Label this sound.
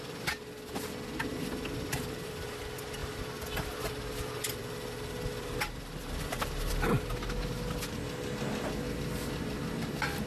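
desoldering pump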